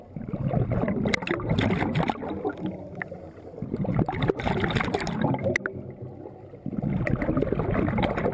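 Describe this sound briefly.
Scuba diver breathing through a regulator underwater.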